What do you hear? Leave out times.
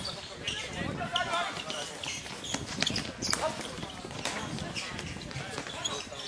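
Floorball play: plastic sticks clacking on the ball and the court, the ball knocking on the floor tiles and boards, and players' footsteps. Players shout and call throughout.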